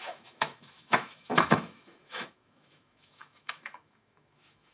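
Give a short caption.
A flexible silicone mold being flexed and peeled off a frozen gianduja disk on a perforated metal tray.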